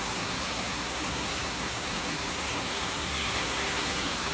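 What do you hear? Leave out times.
Öxararfoss waterfall and the rapids below it rushing steadily, a dense, even roar of falling and tumbling water, with wind gusting on the microphone as an uneven low rumble underneath.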